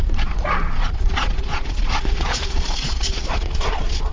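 Dogs running through snow, their paws striking in a quick galloping rhythm, with a few short barks, over a steady low rumble.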